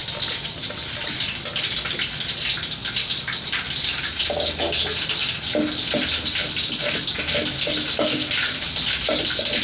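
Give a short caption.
Wooden pestle pounding in a clay mortar.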